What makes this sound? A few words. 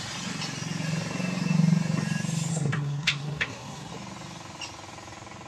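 vehicle engine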